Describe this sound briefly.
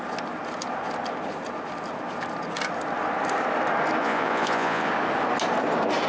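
Scattered light metallic clicks and taps of a hand wrench and bolts on the engine's belt tensioner mount as the tensioner is unbolted.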